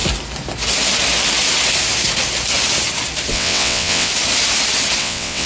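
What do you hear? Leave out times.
Rustling of paper and cloth being handled, a continuous rough hiss with a few soft knocks.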